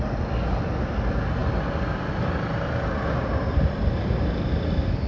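Steady construction-site rumble and hiss: heavy machinery running in the distance, with no distinct knocks or tones standing out.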